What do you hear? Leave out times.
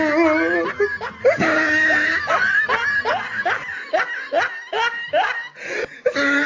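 A person laughing hard and high-pitched.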